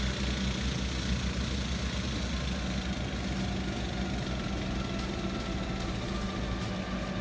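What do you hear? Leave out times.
Diesel engine of a skid-steer loader running steadily as the machine drives away, slowly fading. More heavy equipment is running farther off.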